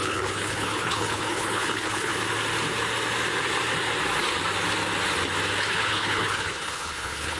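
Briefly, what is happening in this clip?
Heavy diesel dump truck engines running steadily while the beds tip up to unload soil. The low engine note shifts a few times.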